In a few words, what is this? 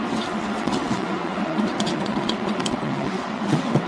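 headset cable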